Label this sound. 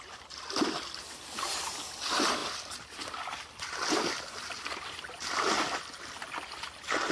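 water splashing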